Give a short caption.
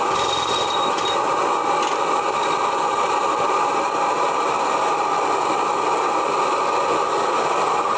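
1905 Reid 15 hp hot-tube two-cycle oilfield engine turning over on its air starter.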